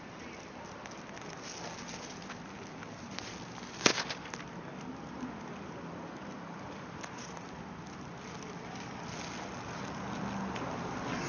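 Steady outdoor street background noise with scattered small clicks and crackles and one sharp click about three and a half seconds in.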